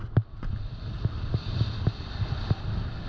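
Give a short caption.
Skis sliding and scraping over packed, groomed snow, a hiss that swells and fades, with wind buffeting the action camera's microphone as a steady low rumble. Frequent small ticks and knocks run through it.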